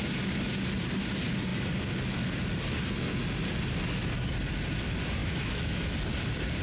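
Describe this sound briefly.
Freight train passing.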